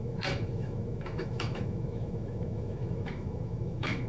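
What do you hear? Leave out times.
A few short clicks and taps as a replacement LCD panel is handled and pressed back into a laptop's screen lid.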